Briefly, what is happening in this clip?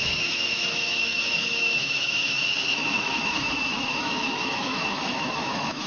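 F-16 fighter jet's engine running at ground idle while taxiing: a steady high-pitched whine.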